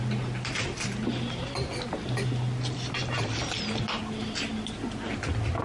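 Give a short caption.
Metal knife and fork scraping and clinking against a ceramic pasta bowl: scattered light clicks.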